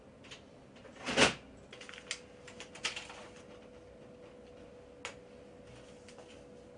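A loud short bump about one and a half seconds in, followed by a scatter of small clicks and rustles and one more click later, over a faint steady hum.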